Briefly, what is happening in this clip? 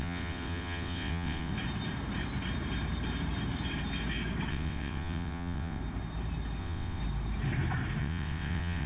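Steady rumble and rattle of a moving motor vehicle.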